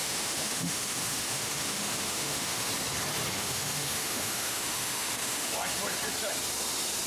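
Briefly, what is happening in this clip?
Steady hiss of machinery running as a Vincent screw press turns slowly, its screw and rotating discharge cone driven at 6 hertz through a VFD while pressing citrus pulp.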